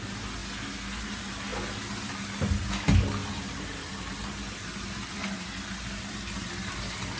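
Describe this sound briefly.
Water running into a bathtub, a steady rush throughout.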